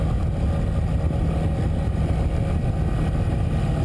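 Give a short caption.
Yamaha Fazer 250's single-cylinder four-stroke engine running steadily while the motorcycle cruises on the open road.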